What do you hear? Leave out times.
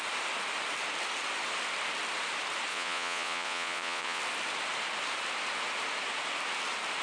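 Steady rushing of flowing river water, an even hiss that does not change.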